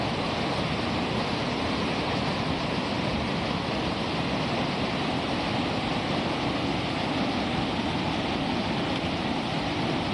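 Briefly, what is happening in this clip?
Whitewater rapids rushing over river boulders: a steady, unbroken rush of water.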